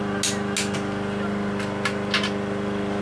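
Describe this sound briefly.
Click-type torque wrench and ratchet on cylinder head bolts: a series of sharp clicks, several coming in pairs, over a steady low hum.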